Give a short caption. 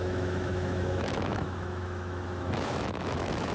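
Cessna F152 light aircraft's four-cylinder piston engine and propeller heard from inside the cockpit in cruise, a steady low drone.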